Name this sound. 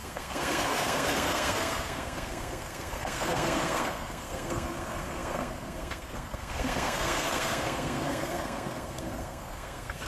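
ocean waves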